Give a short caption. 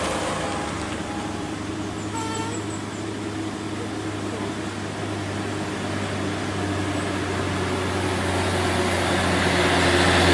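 Diesel engine of a large Hino truck passing close by.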